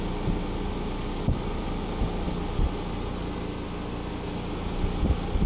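Trane two-stage outdoor AC unit running with a steady mechanical hum. A few low thumps of wind on the microphone come about a second in and again near the end.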